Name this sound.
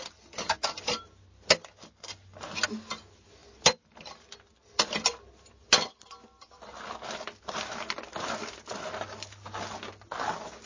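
digging tool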